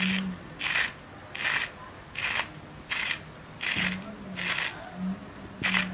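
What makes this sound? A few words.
salt grinder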